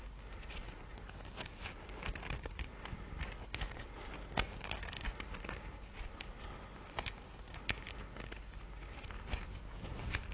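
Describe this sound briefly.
Close-miked ASMR handling of a small figurine: fingers tapping and scratching on it, making a dense, irregular run of small sharp clicks and scratches.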